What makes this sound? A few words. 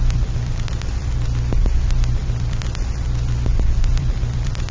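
hum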